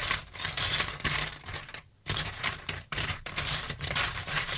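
Small plastic toys and Lego bricks clattering and rattling against each other as a hand rummages through them in a plastic tub, in irregular bursts of clicks with a short pause about two seconds in.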